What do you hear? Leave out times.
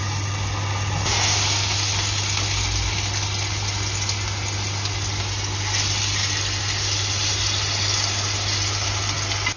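Beef steak frying in hot oil in a nonstick pan.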